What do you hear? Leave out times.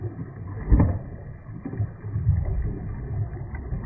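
Water sloshing and splashing around a pug paddling in a shallow pool, slowed down with the slow-motion picture so it sounds deep and muffled.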